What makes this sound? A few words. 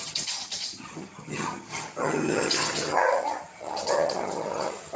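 dog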